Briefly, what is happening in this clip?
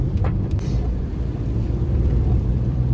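Steady low rumble of a moving road vehicle, engine drone and road noise.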